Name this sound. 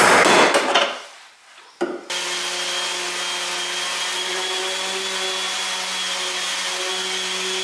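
hammer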